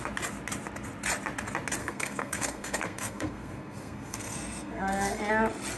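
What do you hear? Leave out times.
A metal spoon scrapes and presses lumps of batter through a fine stainless-steel mesh strainer, making a run of irregular rasping scrapes and taps against the wire.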